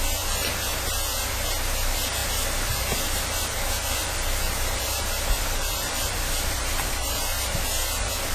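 Steady hiss with a low hum underneath: the recording's own microphone noise, with no other sound.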